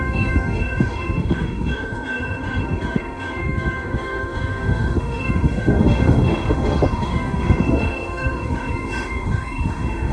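Railroad grade-crossing warning bell ringing steadily as the crossing gates come down, over a gusty low rumble.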